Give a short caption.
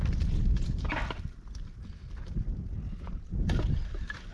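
Dry sticks snapped by hand for a cooking fire.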